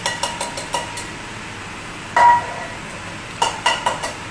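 A utensil clinking against a stainless steel saucepan while the sugar syrup inside is stirred. There is a quick run of ringing taps in the first second, one louder ringing clink about halfway, and a few more taps a little later.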